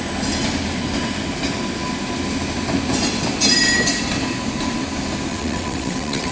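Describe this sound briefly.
Indian Railways electric locomotive hauling a passenger train passing close by.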